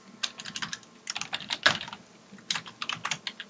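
Computer keyboard typing in quick bursts of several keystrokes each, with short pauses between the bursts.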